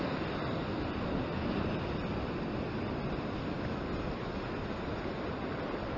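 Ocean surf breaking and washing over a rock ledge: a steady rush of churning white water.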